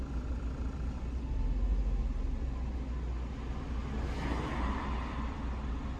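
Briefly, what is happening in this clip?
Low rumble of a car moving in slow city traffic, swelling and dropping several times as it pulls forward and eases off.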